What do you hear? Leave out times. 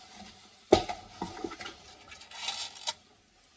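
Handling noise from working on an alarm control panel and its wiring: scattered light clicks and rustling.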